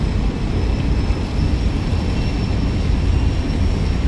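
Water running down a small stepped channel and cascade: a steady rush with a deep rumble underneath.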